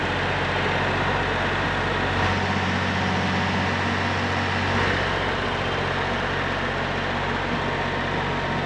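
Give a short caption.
Small farm tractor's engine running, its speed stepping up and down a few times as the front loader is worked.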